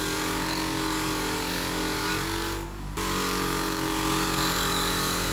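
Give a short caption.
Bench grinder motor running with a buffing wheel as a small steel wrench jaw is held against it and polished: a steady motor hum with the rubbing of the metal on the wheel.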